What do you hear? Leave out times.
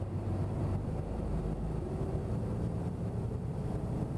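Inside a 1999 Hino Blue Ribbon city bus under way: the diesel engine running with road noise.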